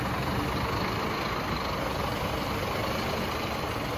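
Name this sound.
truck engine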